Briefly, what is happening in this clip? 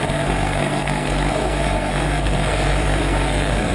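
John Deere 770 compact tractor's three-cylinder diesel engine running steadily as it plows snow with its front loader bucket.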